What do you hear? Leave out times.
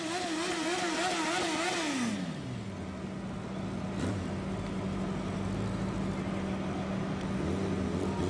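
Motorcycle engine revving loudly in quick repeated throttle blips.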